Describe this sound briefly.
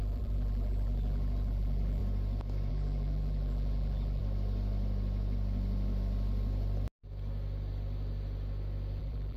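Narrowboat's inboard diesel engine running steadily at cruising speed.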